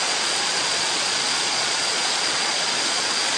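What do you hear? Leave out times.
Steady rush of falling water from a waterfall, an even hiss with no breaks.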